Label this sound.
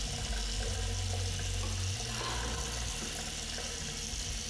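water tap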